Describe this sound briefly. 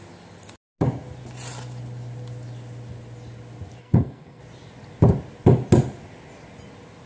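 Clear plastic bag crinkling and rustling as fresh leaves are handled and pulled from it, with sparser rustles later.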